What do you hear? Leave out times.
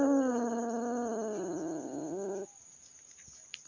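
A cat yowling in long, drawn-out calls.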